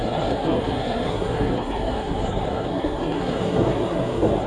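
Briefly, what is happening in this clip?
Surf breaking and washing over a rock ledge.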